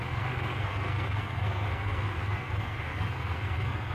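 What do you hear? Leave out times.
Battle tanks' diesel engines running as the tanks move about.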